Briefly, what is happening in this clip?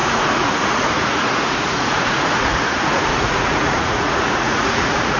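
Boeing 777-300 airliner's Rolls-Royce Trent 800 jet engines at taxi power: a steady rushing hiss with a faint low whine, as the jet taxis and turns onto the runway.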